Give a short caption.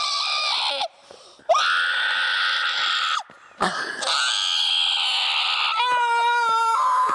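A person screaming in long, high-pitched held screams, broken by two brief pauses.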